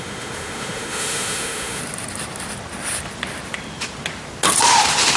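Whitetail buck stepping through dry leaf litter with faint scattered rustles, then a sudden loud crash of leaves about four and a half seconds in as the buck bolts away.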